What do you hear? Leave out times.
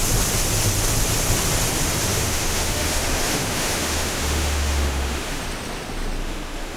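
Heavy wind rush buffeting the microphone together with water rushing past the hull of a bass boat running at speed, with a deep rumble underneath.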